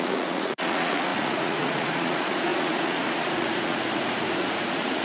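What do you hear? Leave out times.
Rushing water of a mountain waterfall: a loud, steady roar of falling water.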